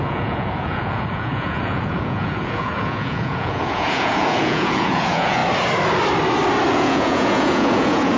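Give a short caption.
F-15 Eagle's twin Pratt & Whitney F100 turbofan jet engines at high power through the takeoff roll, lift-off and climb.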